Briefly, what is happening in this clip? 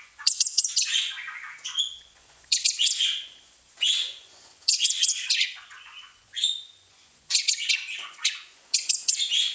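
Several budgerigars chattering and chirping in a steady run of short warbling bursts.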